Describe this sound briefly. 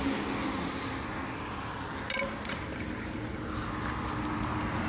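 A motor vehicle's engine and road noise growing steadily louder, as of a vehicle approaching.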